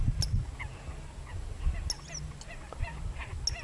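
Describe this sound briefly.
Wild birds calling across open water.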